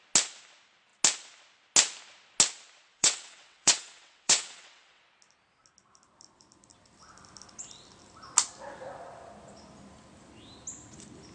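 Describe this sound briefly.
Marlin 60 .22 semi-automatic rifle in a Badger bullpup stock firing fifteen shots.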